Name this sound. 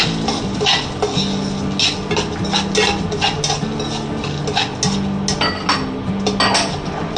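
spatula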